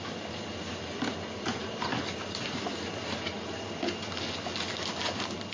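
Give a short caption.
Unpacking noise: cardboard flaps knocking and plastic wrapping rustling, with scattered small clicks.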